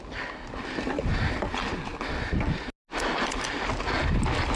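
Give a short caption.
Mountain bike rolling over sandstone slickrock and loose rock: tyres on rock and the bike rattling, with frequent sharp knocks and clatter over ledges and a low rumble.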